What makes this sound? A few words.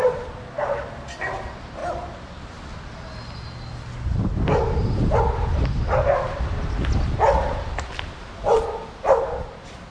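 dog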